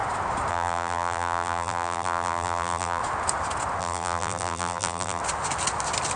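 A horse's hooves on an arena surface, getting louder and more distinct in the second half as the horse comes close. A steady hiss of heavy rain runs underneath.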